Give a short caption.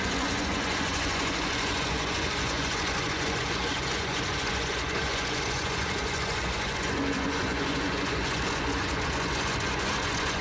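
Belt-driven cast-iron meat grinder running steadily under load as raw meat is forced through its cutting plate.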